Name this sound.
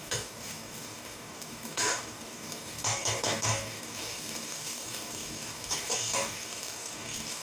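frying food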